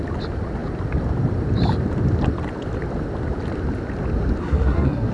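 Wind buffeting the microphone: a steady low rumble without any engine tone, with a few faint short chirps above it.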